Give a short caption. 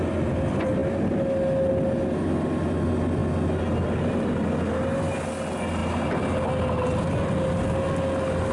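2016 Bobcat T650 tracked skid steer loader's diesel engine running under load while the machine drives and lifts its boom, with a wavering whine over the steady engine note for much of the time.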